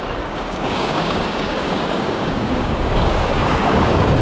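Sea waves washing with wind buffeting the microphone, a steady rushing noise that grows a little louder about a second in.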